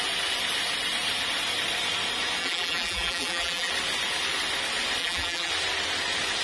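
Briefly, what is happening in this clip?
Homemade band sawmill's blade cutting lengthwise through an acacia log, a steady, unbroken saw noise.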